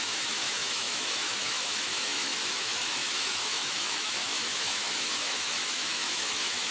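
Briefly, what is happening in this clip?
Steady rushing of a small waterfall and shallow stream running over rocks, an even, unbroken hiss of flowing water.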